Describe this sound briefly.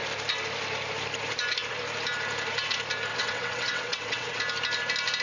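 Small four-wheel tractor running steadily while it pulls a potato digger, whose bar-chain elevator rattles and clatters continuously as soil and potatoes sift through it, with steady high tones running over the clatter.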